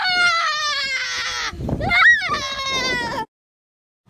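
A child screaming in two long, high-pitched wails without words, the first sliding down in pitch and the second rising then falling. The sound cuts off abruptly about three and a half seconds in.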